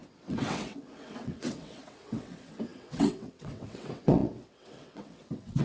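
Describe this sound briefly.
Footsteps, scuffs and bumps on a debris-strewn floor.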